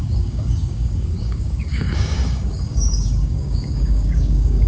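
Outdoor ambience: wind rumbling on the microphone, with a few short, high bird chirps and one clearer sweeping call about three seconds in. A brief rustle comes about two seconds in.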